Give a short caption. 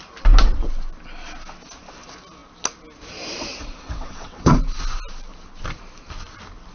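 Handling noise from a stack of Panini Prizm football trading cards in gloved hands.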